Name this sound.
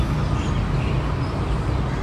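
traffic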